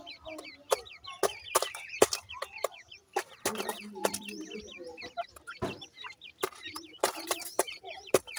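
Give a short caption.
Francolin (teetar) chicks calling over and over in short chirps and peeps, with frequent sharp clicks and taps among the calls.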